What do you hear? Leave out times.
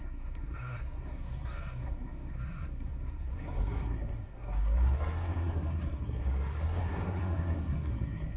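A Volvo FM 11.370 truck's 11-litre inline-six diesel idling, heard from inside the cab.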